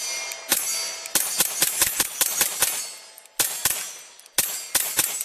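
9mm HK P30L pistol fitted with an HK Parts muzzle brake, fired in a rapid string of more than a dozen shots over about five seconds with two short pauses, each report ringing briefly. The pistol is fired until empty, the slide locking back. One more sharp knock comes near the end.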